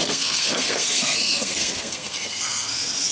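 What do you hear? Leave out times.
Clod Buster RC monster trucks' electric motors and gear drives whining, the high pitch rising and falling as they speed up and slow down, with a few knocks along the way.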